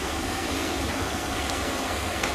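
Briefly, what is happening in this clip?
Steady low hum under an even hiss, with a couple of faint, short clicks.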